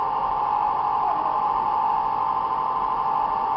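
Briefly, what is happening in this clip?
FC50WD mobile foam-concrete unit running with a steady, unbroken machine drone that centres on a high hum.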